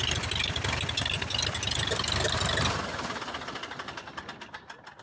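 Tiger Moth biplane's inverted four-cylinder engine running at idle, then switched off about two and a half seconds in: the firing strokes slow and fade as the propeller winds down to a stop.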